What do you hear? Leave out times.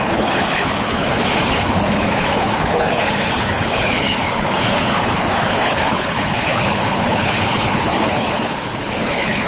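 A double-stack intermodal container freight train rolling past: the steady rumble of its well cars, with the wheels clacking in a regular repeating rhythm. The sound dips slightly a few times as the cars go by.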